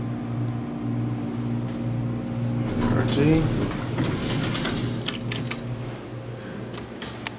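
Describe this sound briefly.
Hydraulic passenger elevator descending: a steady low hum in the cab that fades as the car comes to a stop.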